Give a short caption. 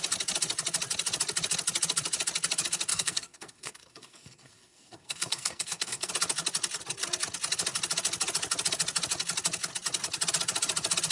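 Antique treadle sewing machine running fast, its needle stitching embroidery thread through fabric.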